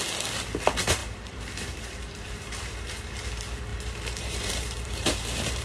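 Soft rustling of cloth as a striped blouse is pulled off over the head, with a few faint clicks about half a second in and near the end.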